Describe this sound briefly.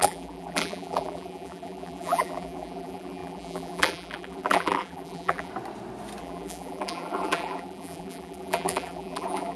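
Makeup being handled in and out of a makeup bag: irregular clicks, taps and short scrapes of small cases and containers, with a zip-like rasp among them.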